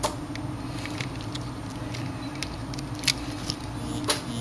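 Steady low background hum under a scattering of small, sharp clicks and taps as the opened phone and its parts are handled.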